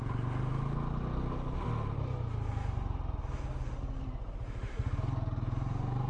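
TVS Apache RTR 160's single-cylinder four-stroke engine running at low revs as the motorcycle rolls slowly, a steady rapid pulsing of the exhaust.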